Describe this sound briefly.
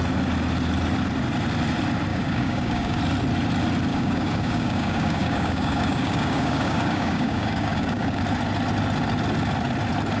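Radial engine of a Caudron G-III biplane replica running steadily, its propeller turning.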